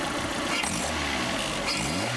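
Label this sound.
car engine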